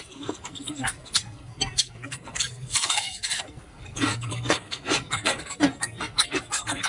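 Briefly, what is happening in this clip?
Close-up eating sounds.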